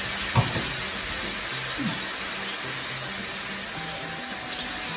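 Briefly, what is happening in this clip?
Sugar-coated sweet potato slices sizzling in hot oil: a steady frying hiss.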